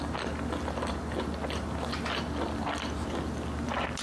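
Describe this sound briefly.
Close-miked eating: chewing and sharp, irregular crunches of crispy fried chicken.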